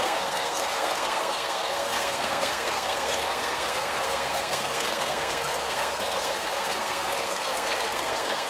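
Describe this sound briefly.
Gasoline pouring from a can through a filter funnel into a 1953 Farmall Cub's fuel tank: a faint, steady pour.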